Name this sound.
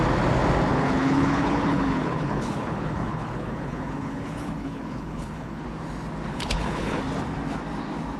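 car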